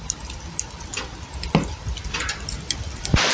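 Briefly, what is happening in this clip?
Log fire crackling, with scattered small snaps over a low hiss.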